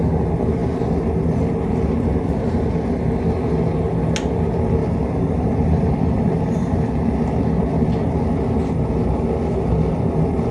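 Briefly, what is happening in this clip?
Gas-fired metal-melting furnace's burner running with a steady low rumble.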